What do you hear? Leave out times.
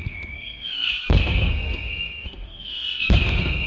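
Fireworks single shots with whistling tails going off in a steady string.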